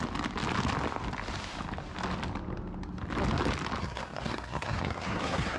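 Sunflower seeds being poured out and pattering onto a concrete floor: a continuous dense rattle of many small clicks.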